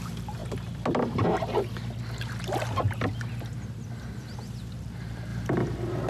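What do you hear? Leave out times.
Scattered knocks and scrapes of a person shifting about in a plastic kayak and handling the paddle in shallow water.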